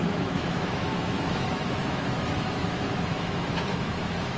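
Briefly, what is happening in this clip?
Cabin sound of a 2010 Gillig BRT transit bus with a Cummins ISL9 inline-six diesel and Voith automatic transmission.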